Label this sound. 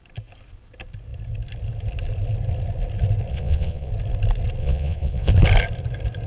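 bicycle riding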